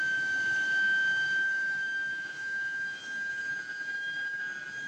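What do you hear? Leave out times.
Steel billet induction heating line in operation: the induction coils give off a steady high-pitched whine that creeps slightly up in pitch, over the constant noise of the billet-feeding roller drives and plant machinery.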